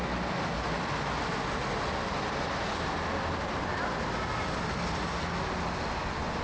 Trida miru, Pardubice, Česko - Trida miru
Recorded as part of the graduation work on sound perception.